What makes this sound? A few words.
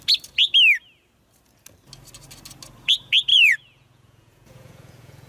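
bulbul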